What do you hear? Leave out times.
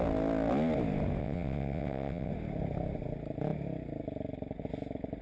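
Motocross bike's engine heard from on board, revving up and down as the rider opens and closes the throttle around the dirt track. The pitch climbs and falls again and again, with short dips each time the throttle is rolled off.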